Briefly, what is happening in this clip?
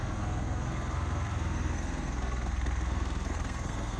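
V-22 Osprey tiltrotor running on the ground: a loud, low, pulsing rotor throb under a steady rushing noise.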